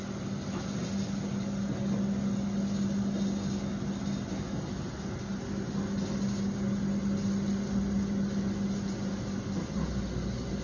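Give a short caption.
Steady running noise of a passenger train heard from inside the carriage: an even rumble under a constant low drone.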